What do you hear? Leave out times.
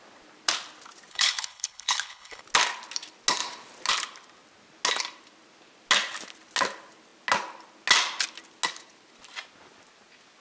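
Dry dead branches being broken off a conifer trunk one after another.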